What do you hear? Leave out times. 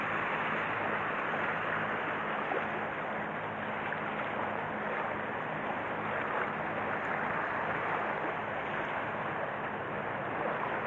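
Small waves washing over a shallow coral reef flat.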